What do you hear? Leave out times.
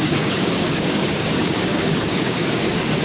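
Steady rushing, churning water from a French fries processing line's spray conveyor and air-agitated washing tank, with the line running.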